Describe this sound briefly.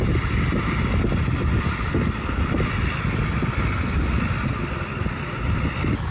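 Wind buffeting the microphone in irregular gusts over the steady running of a Gleaner combine.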